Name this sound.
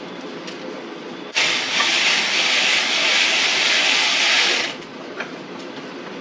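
metal clinks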